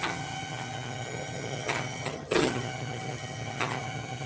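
Electric motor and hydraulic pump of a drive-on vehicle lift running steadily while raising a pickup truck, a steady hum with a whine above it. Four sharp clicks sound over it, the loudest about halfway through.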